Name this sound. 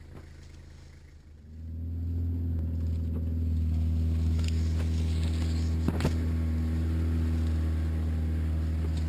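car engine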